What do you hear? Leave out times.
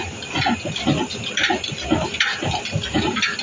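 Old Ruston Hornsby stationary engine with a large flywheel running with an even, rhythmic beat from each firing stroke.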